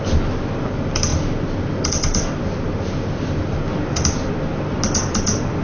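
Scattered clicks of a computer mouse and keyboard, a single click or a quick group of two or three every second or so, faint against a low room background.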